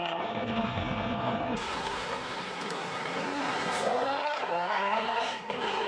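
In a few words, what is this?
sports car engine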